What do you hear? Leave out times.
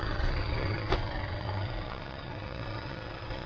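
Diesel Ford F-350 pickup towing a loaded trailer, its engine running louder as it pulls away and picks up speed. A high whine climbs in pitch as it accelerates and falls again as it eases off.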